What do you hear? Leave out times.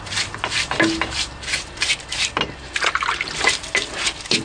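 A brush scrubbing a wet, degreaser-soaked steel drum brake backing plate: irregular scratchy scrubbing strokes and small knocks, with wet dripping and trickling as the water-based degreaser is worked and washed off.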